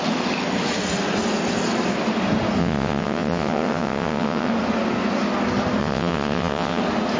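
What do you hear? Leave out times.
A pack of dirt-track stockcars racing, their engines making a continuous dense din whose pitch keeps rising and falling as the cars accelerate down the straights and lift for the corners.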